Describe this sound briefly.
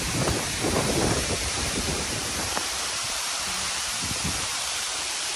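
Waterfall about 60 m high pouring into its pool: a steady rushing hiss, with an uneven low rumble underneath.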